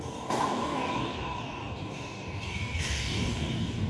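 Badminton rally in a large, echoing hall: racket strikes on the shuttlecock, a sharp hit about half a second in and another about three seconds in, each ringing on in the room.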